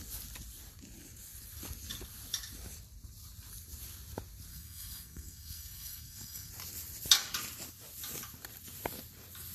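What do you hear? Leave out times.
North Country Cheviot yearling rams moving and jostling at close range in a grass pasture: scattered soft rustles and knocks.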